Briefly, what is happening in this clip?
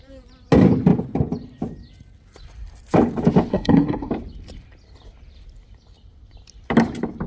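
Livestock bleating.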